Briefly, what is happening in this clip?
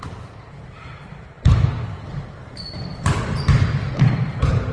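A basketball bouncing on a hardwood gym floor.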